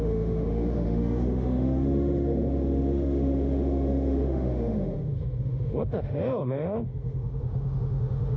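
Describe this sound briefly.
Polaris RZR side-by-side's engine pulling under load as it climbs a steep, rutted dirt hill, its pitch shifting as the driver works the throttle.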